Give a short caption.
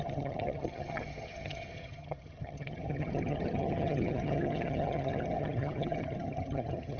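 Scuba diver breathing through a regulator underwater.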